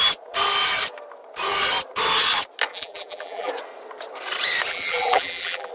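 Bosch 18V cordless drill pre-drilling screw holes through a pine 2x4: four short bursts of about half a second each in quick succession, then light clicks of screws being handled, then one longer run of the drill about four and a half seconds in.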